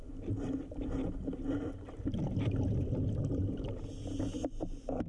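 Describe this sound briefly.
Scuba diver breathing through a regulator underwater.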